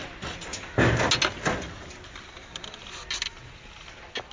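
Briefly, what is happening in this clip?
Steel rebar being bent by hand around a pin on a steel bending plate with a pipe lever.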